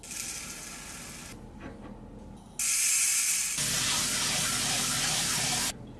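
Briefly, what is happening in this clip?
Kitchen faucet run in three separate goes, water rushing and splashing into the sink.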